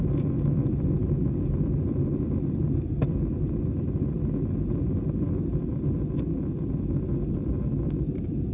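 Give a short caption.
Steady low rumble of cabin noise inside an Airbus A320-family airliner in flight: engine and airflow noise during the descent to land.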